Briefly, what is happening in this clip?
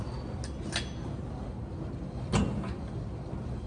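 Two sharp metallic clanks from a Cybex VR1 weight machine as a person shifts his weight around on it.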